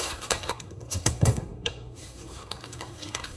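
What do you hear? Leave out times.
Paper packet of Jell-O instant vanilla pudding mix crinkling and rustling as it is opened and tipped out over a jug of milk.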